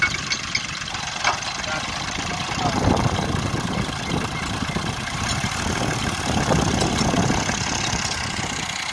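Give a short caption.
Massey Ferguson 240 tractor's three-cylinder diesel engine idling steadily.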